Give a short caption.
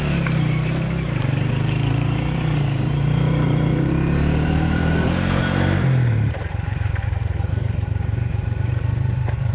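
Motorcycle engine under way.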